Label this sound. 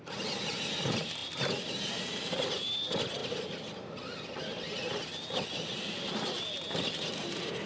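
RC truck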